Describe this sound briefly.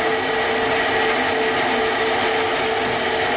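Steady jet-engine noise at the airport with a constant droning whine; it holds level without building or fading.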